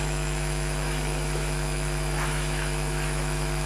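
Steady electrical mains hum with a low buzz and a constant hiss, unchanging throughout.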